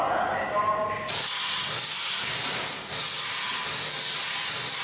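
Airsoft gun's gas rushing out in a steady hiss, starting about a second in and lasting about four seconds, with a brief dip partway through.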